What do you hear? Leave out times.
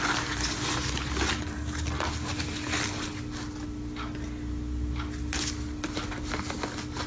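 Paper cards and booklets being handled and shuffled: faint rustling with scattered small taps and clicks, over a low steady hum.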